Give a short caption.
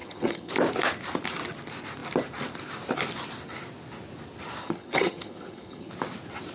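Scissors snipping through clear packing tape on a small cardboard box, with crinkling of the tape as it is cut; irregular sharp snips.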